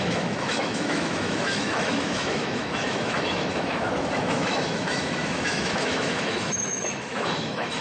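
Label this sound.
freight train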